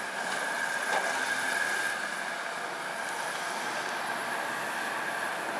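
Steady mechanical noise with a constant high-pitched squeal held throughout.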